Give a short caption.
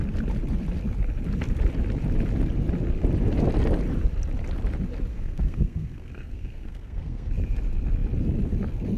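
Mountain bike riding fast down rocky dirt singletrack: wind buffets the camera microphone, the tyres crunch over dirt and stones, and the bike rattles with occasional knocks over bumps.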